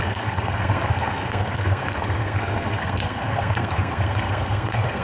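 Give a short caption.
Wood campfire crackling.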